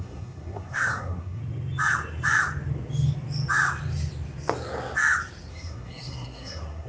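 A bird calling nearby with short, repeated calls, about six in all, each a second or so apart, over a steady low hum.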